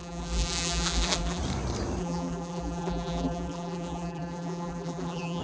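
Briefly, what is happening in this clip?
Outdoor ambience.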